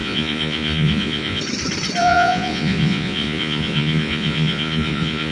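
Passenger train rumbling along the rails as its last coaches move away, with a brief high tone about two seconds in.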